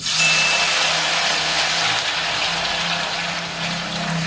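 Loud, steady sizzling of hot frying oil in a kadai as pressure-cooked, drained beef pieces are slid in from a slotted ladle, the meat's leftover moisture spitting in the oil. It starts suddenly just after the start and holds at an even level throughout.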